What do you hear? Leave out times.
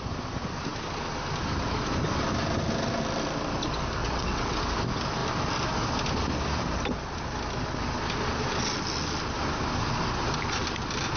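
Steady rumble of a sportfishing boat's engine mixed with wind across the microphone and water rushing past the hull, with scattered sharp clicks and knocks.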